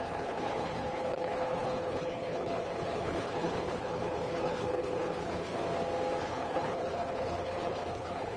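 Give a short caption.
Roots-blown EMD 16-567CCL two-stroke V16 diesel of a single-screw tug running steadily under way.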